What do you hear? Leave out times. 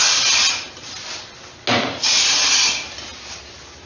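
Bench hand plane smoothing a walnut board with the grain. Each pass opens with a sharp knock as the plane bites.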